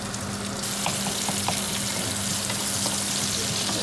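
Sliced onions sizzling as they fry in ghee in a frying pan, the sizzle growing a little stronger about a second in, with a few faint ticks.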